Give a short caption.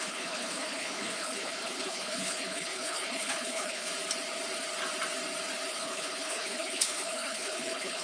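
Steady machine drone with a constant hum, with a few short, light metallic clicks scattered through it as the sanding machine's belt-tensioner fittings are handled.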